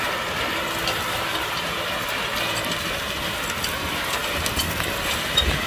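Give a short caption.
Kubota tractor's diesel engine running steadily, as when pulling a plow.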